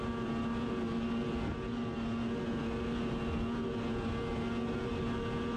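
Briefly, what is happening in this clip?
Snowmobile engine heard close up from the rider's seat.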